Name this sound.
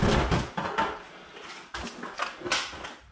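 hand tools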